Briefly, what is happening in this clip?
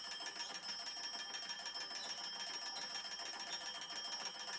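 Antique hand-cranked magneto telephone ringing its twin bell gongs as the crank is turned: a loud, continuous fast trill.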